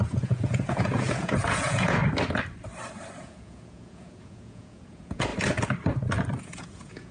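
Handling noise of craft supplies and card stock on a tabletop: a couple of seconds of rapid clicks and rustling, a pause, then a shorter bout of clicks as a sheet of card is set down and adjusted by hand.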